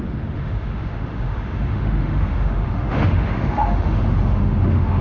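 Street traffic noise, a steady low rumble of passing cars, with one sharp knock about three seconds in.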